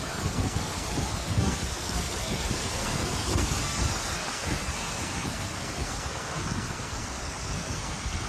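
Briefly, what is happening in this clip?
Steady rushing roar of the Seven Falls waterfall cascading down the rock.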